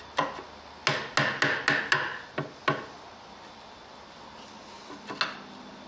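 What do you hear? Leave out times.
Wood chisel being driven into a wooden beam with quick, sharp blows, chopping out a notch.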